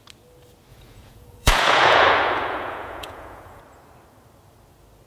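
A single unsuppressed shot from a Beretta 21A Bobcat .22 LR pistol firing Aguila Super Extra subsonic ammunition: a sharp crack about one and a half seconds in, followed by a long echo that dies away over about two seconds. A phone meter reads it at 106 dB.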